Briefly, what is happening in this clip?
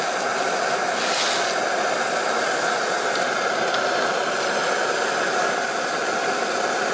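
Camp stove burner running with a steady, loud hiss under a steel pot of heating water. A metal spoon clinks against the pot a couple of times.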